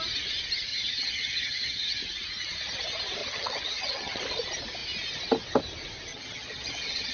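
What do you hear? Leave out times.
A large flock of migrating waterbirds calling together: a dense, steady chorus of many high calls.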